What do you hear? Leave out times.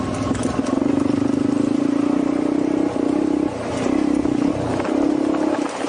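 Suzuki DRZ400E single-cylinder four-stroke dirt bike with an FMF Powercore 4 exhaust, heard from the rider's helmet.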